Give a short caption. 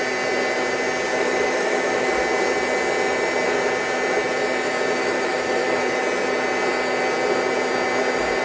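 Handheld heat gun running steadily: an even rush of blown air with a constant hum.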